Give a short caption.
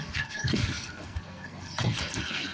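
Bricks knocking as they are lifted off the edge of a plastic sheet, with the sheeting rustling between the knocks.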